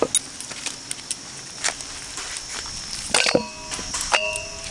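Raw mutton pieces handled and dropped into a stainless steel bowl: small soft clicks, then two sharp clanks in the second half, the bowl ringing briefly after each.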